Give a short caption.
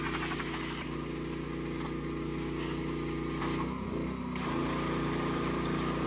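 A small engine running steadily.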